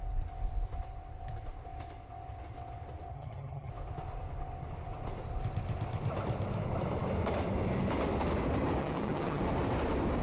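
A train passing close by. It builds to its loudest with rapid clicks of wheels over rail joints, then eases off near the end. A steady repeating tone runs underneath and is drowned out while the train goes by.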